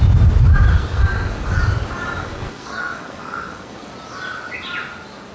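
A series of short bird calls, about eight in quick succession, ending with one rising call, over a low rumble that stops about two and a half seconds in.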